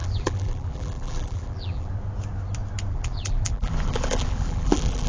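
Dryer-vent cleaning brush on a flexible rod being worked inside a dryer vent duct: irregular scrapes, clicks and rattles over a steady low hum.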